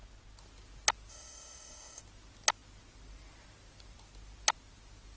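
Three sharp computer mouse clicks, about a second and a half to two seconds apart, with a few fainter ticks between them, over a faint steady low hum.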